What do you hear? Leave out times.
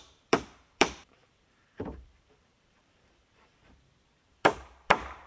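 Hammer nailing into wooden framing: three blows.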